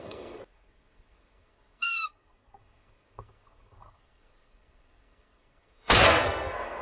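A short, high call with a slight downward hook about one and a half seconds in. Then, about five and a half seconds in, a single hunting rifle shot cracks and echoes away slowly through the woods.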